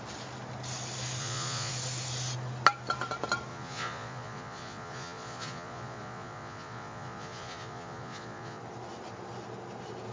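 Aerosol brake parts cleaner sprayed in one hiss of about a second and a half, degreasing the axle bore. About a second later comes a sharp click and a few quick knocks, then faint rubbing as the bore is wiped out.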